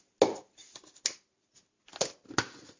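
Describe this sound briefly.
Water pouring into plastic blender cups of chopped spinach, carrots and celery.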